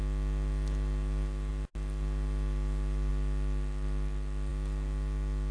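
Steady electrical mains hum with many evenly spaced overtones, picked up by the recording. It cuts out completely for a split second about one and a half seconds in.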